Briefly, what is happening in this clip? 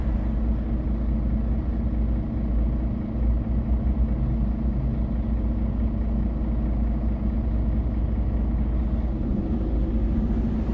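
Mercedes-Benz Citaro G articulated bus with a Voith automatic gearbox, heard from inside the passenger cabin while driving: a steady diesel engine and drivetrain drone under road noise, the engine note shifting in pitch now and then.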